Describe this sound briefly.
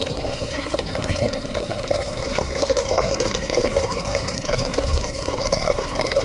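Water pouring and trickling steadily: the circulating flow of a hydroponic lettuce system running back into its reservoir.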